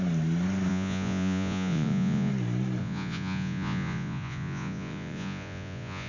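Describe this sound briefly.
Suzuki Samurai's engine pulling under load as the 4x4 crawls over ruts, its revs wavering and swelling with the throttle.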